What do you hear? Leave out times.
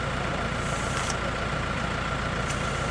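Off-road vehicle's engine running steadily, with a constant thin high whine over it.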